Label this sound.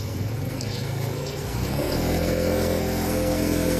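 vehicle engine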